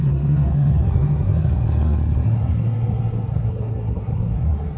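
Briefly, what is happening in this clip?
Bus engine accelerating, heard from inside the bus.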